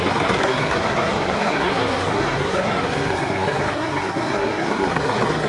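An engine idling with a steady, dense rattling hum that starts abruptly just after a brief silence.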